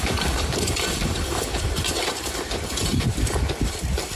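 Duc Plow, a small hand-pulled turning plow, dragged through loose, dry worked soil: uneven scraping and crunching of dirt and clods as the blade throws up a raised bed.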